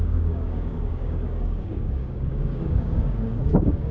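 Busy town street ambience: a low, steady rumble of traffic, with a brief snatch of a passer-by's voice near the end.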